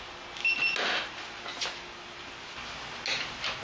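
Hard plastic headlight assembly knocking and clicking as it is pushed home into the front of a Jeep Grand Cherokee, with a short squeak of plastic rubbing and then a sharp snap about a second in, followed by lighter plastic clicks near the end.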